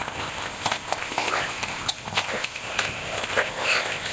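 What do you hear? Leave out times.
Scattered small metal clicks and taps from handling a Gelert gas camping stove, as the burner is unscrewed from its canister and its pot-support arms are folded, over a steady rushing background noise.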